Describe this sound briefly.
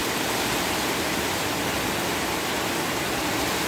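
Heavy rain pouring down steadily on trees and a flooded street, a dense, even hiss.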